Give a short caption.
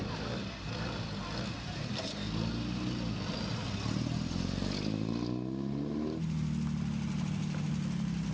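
Classic British sports car engines revving and pulling away in turn, rising and falling in pitch as they accelerate.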